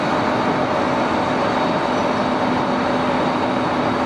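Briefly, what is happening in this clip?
John Deere 4755 tractor's six-cylinder diesel running loud through an open exhaust stack as it pulls a loaded trailer.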